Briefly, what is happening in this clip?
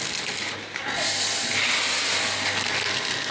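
Automatic packing machine running: a steady low motor hum.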